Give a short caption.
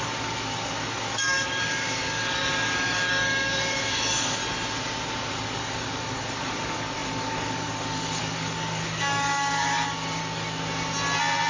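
Changfeng CF-MASTERT2-28 5-axis CNC router running its spindle with a steady whine over a constant machine hum.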